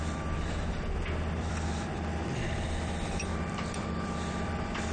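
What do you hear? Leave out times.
JCB's diesel engine idling steadily. Several sharp metal clinks sound over it as a ratchet strap's hook and webbing are worked against the shipping container's steel corner fitting.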